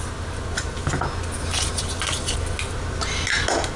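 Scattered light rustles and clicks of small items being handled on a tabletop, over a steady low hum.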